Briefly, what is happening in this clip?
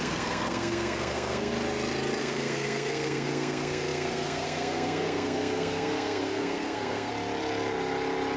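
V8 engine of a modified Oliver pulling tractor running hard under load as it drags a weight sled down the track. Its note holds fairly steady.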